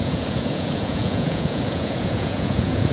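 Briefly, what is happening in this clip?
Muddy floodwater surging down a flash-flooded seasonal stream channel.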